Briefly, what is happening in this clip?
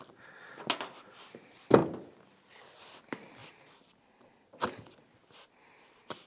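A thin plywood panel and carpet being handled and set in place by hand: a series of irregular knocks and scuffs.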